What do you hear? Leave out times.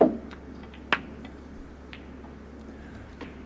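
Snooker balls clicking as the cue tip strikes the cue ball and the balls collide.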